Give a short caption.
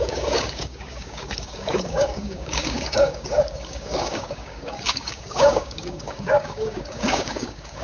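Water splashing and trickling as oars dip into calm water, in irregular strokes, with short pitched sounds mixed in.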